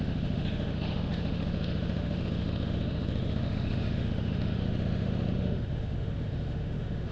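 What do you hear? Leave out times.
2007 Harley-Davidson Dyna Street Bob's air-cooled Twin Cam 96 V-twin running while riding.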